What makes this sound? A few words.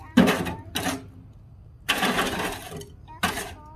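shovel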